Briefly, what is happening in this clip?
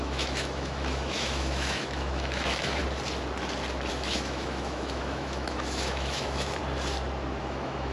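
Footsteps and scattered rustles in dry leaf litter as a person moves about, with a few short crackles, over a steady low rumble.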